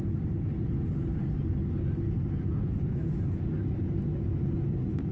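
Steady, loud cabin noise of a jet airliner in flight: engine and airflow noise heard from a window seat near the wing.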